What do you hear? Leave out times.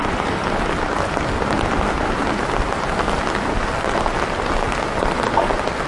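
Steady rain falling, a dense even crackle of countless small drop hits.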